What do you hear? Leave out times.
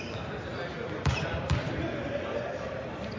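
Indoor volleyball rally: players calling out to each other, sharp slaps of the ball being hit, and short sneaker squeaks on the hardwood court, all echoing in a large gym hall.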